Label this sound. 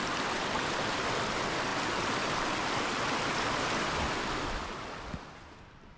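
waterfall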